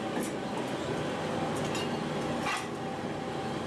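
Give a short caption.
Forge-shop ambience: a steady drone of heavy machinery.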